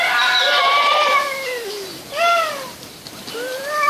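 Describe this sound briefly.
Two cats yowling at each other in a territorial standoff, the threat display that comes before a cat fight. Long, wavering wails rise and fall in pitch and come in three bouts, the last one the longest.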